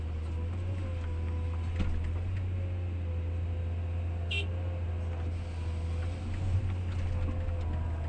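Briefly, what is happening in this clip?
Excavator diesel engine running steadily with a steady hydraulic whine, heard from the operator's cab as the boom swings.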